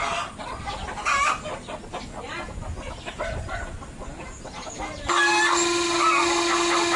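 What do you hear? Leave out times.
A flock of brown laying hens clucking in short, scattered calls.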